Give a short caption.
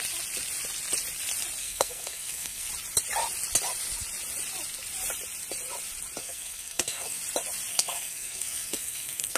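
Raw chicken pieces frying in hot oil in a steel kadai.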